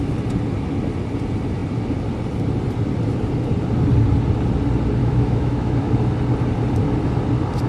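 A moving car heard from inside the cabin: a steady low rumble of engine and road noise.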